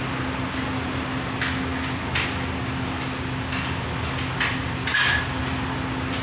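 A handful of short clicks and clinks from hands working on a ceiling fluorescent light fixture, the loudest about four and a half seconds in with a brief ring, over a steady background hum.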